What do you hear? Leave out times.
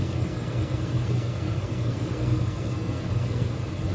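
A steady low mechanical rumble that does not change.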